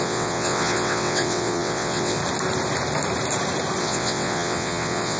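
Light rain falling steadily: a soft even hiss with scattered small ticks of drops.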